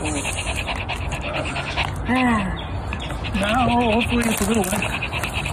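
Two short voice-like vocal sounds with no words: a falling call about two seconds in, then a wavering one lasting about a second, over a quiet background.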